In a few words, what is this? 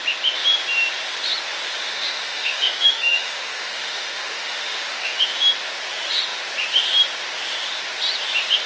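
bird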